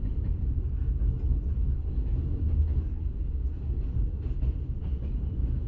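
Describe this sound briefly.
Argo Wilis passenger train running at speed, heard from inside the coach: a steady, loud low rumble with a few faint clicks.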